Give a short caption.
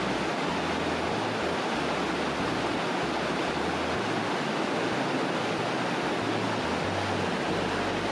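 Mountain river rushing over boulders.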